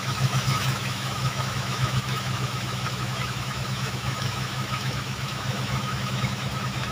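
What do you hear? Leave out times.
A small engine running steadily with a constant low hum, under the even rush of fast-flowing floodwater.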